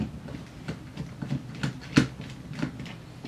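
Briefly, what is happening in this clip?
Irregular small clicks and taps of small plastic and carbon-fibre drone frame parts being handled and fitted together while a screw is started with a small screwdriver.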